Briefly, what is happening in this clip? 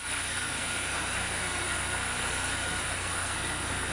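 Large sawmill band saw and its motor running steadily.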